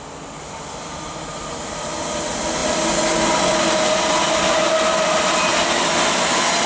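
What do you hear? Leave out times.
West Midlands Railway Class 730 electric multiple unit passing.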